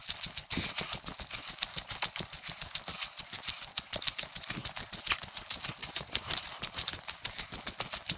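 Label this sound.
footsteps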